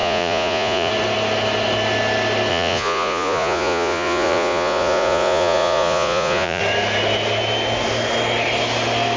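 Thickness planer running with a steady whine. About two and a half seconds in, a walnut board feeds through the cutterhead and the pitch drops under the cutting load for about three and a half seconds, then the unloaded whine returns as the board clears. Near the end the whine falls away as the machine winds down.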